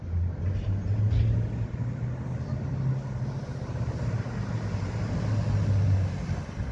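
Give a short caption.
1951 Ford F-1 pickup's engine running as the truck drives toward and past the listener.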